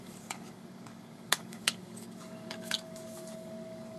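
Sharp plastic clicks and taps from plastic model kit parts being handled, about half a dozen spread through, over a faint steady hum.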